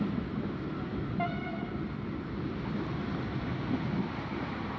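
Steady rolling rumble of a train of old Centoporte carriages running on the rails, with one short horn toot about one and a half seconds in.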